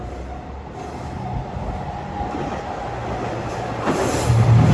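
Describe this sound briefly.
Level crossing warning bell ringing in an even, pulsing tone.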